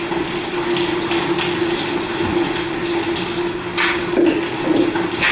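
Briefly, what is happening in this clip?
Water running down a wooden model's chutes and splashing onto a small water wheel in the trough below, with a steady low hum underneath.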